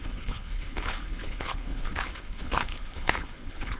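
Footsteps of a person walking on a paved tile footpath, a little under two steps a second.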